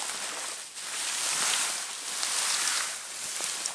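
Rushing hiss of forest ambience that swells and eases every second or so, with a few light clicks scattered through it.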